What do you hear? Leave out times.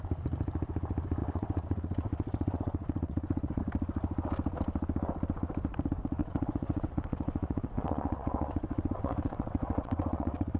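Pitster Pro 190 FSE pit bike's single-cylinder engine running at a fairly steady pitch while ridden, with scattered short clicks and clatter over it.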